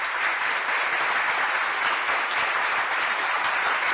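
Steady, dense applause from a crowd, many hands clapping at once.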